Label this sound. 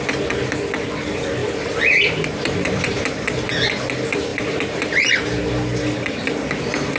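parrot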